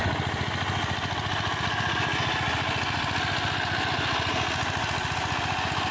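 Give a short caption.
Walk-behind power tiller's single-cylinder engine running steadily as the machine works through deep paddy mud.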